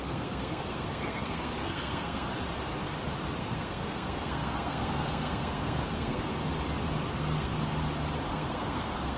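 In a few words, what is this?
songbird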